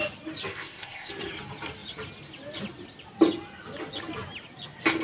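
Small birds chirping and chickens clucking throughout, with two louder short sounds about three and five seconds in.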